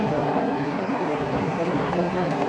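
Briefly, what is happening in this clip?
Steady road and engine noise heard from inside a moving vehicle, an even rushing hum that holds at one level.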